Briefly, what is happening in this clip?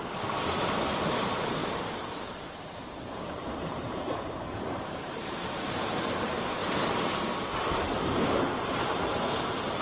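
Small waves breaking and washing up a shingle beach.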